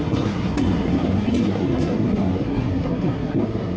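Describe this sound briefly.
Intercity 2 double-deck train, led by a DB class 146 electric locomotive, pulling in along the platform.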